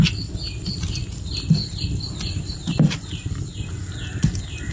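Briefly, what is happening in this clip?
Thick dosa batter being stirred with a spoon in a metal bowl, the spoon knocking against the bowl a handful of times.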